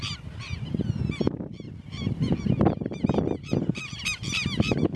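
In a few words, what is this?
animal calls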